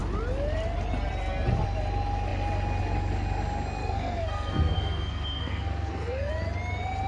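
Japanese fire engine siren wailing: a rising tone that holds high, falls away about four and a half seconds in, and rises again near the end.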